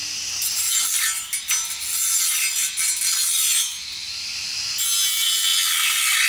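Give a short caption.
Cordless electric grass trimmer running, its small motor whining as the spinning head cuts through dry grass and weeds; the pitch sags and picks up again several times.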